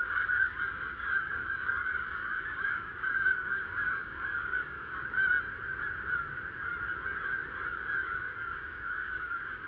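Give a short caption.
A large flock of geese flying overhead, honking continuously, many calls overlapping into a steady chorus.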